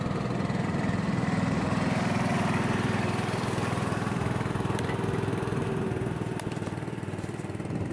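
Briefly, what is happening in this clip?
A ride-on lawn mower's small engine running steadily and loud.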